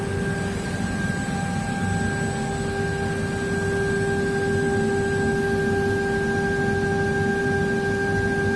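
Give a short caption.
Heavy-duty automatic edgebander (NikMann KZM6-RTF-CNC) running with its dust extraction: a steady machine drone with a constant high whine.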